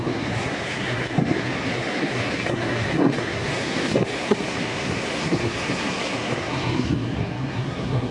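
Car driving on a wet road in the rain: a steady hiss of tyres and rushing wind, with a few light knocks, that lessens about seven seconds in.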